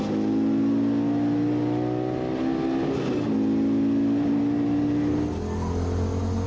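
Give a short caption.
Audi Sport quattro S1 Group B rally car's turbocharged five-cylinder engine, heard from inside the cockpit, revving hard through the gears at full stage pace. The pitch climbs and drops back at each shift.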